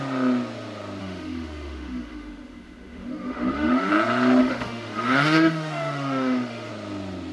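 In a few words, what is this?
car exhaust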